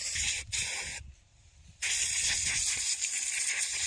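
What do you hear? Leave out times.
Compressed air from an air compressor's blow gun hissing loudly, blowing soil off freshly dug ginger.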